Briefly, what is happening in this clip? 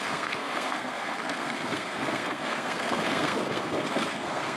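Boiling water gushing and splashing out of a small geyser vent in a thermal basin, a steady rushing splash that surges louder now and then.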